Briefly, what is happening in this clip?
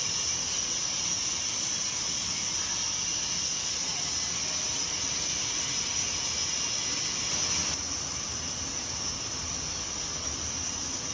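Steady, loud hiss of steam with the rumble of running machinery from a paddy parboiling cooker and its steam lines.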